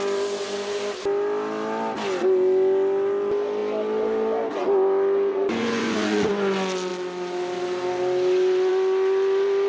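Porsche 908/3's three-litre flat-eight racing engine running at high revs, loud, with several brief dips and jumps in pitch as it changes gear, then holding a long steady high note that rises slightly near the end. The sound changes abruptly at a few points where separate passes are cut together.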